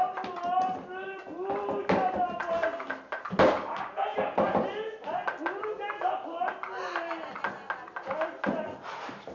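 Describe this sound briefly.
Several voices talking and calling out, broken by frequent sharp knocks and clacks.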